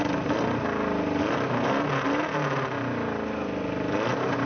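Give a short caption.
Race car engines.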